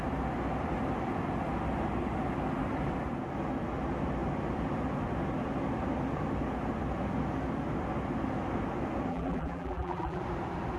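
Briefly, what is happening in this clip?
Steady roar of a Boeing 757's cabin at cruise altitude: engine and airflow noise, with a few faint steady tones.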